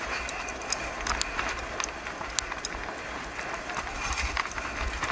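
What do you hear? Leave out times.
Bicycle tyres rolling fast over a wet dirt-and-gravel track, with frequent small clicks and rattles from grit and the bike, under a gusty low rumble of wind on the microphone.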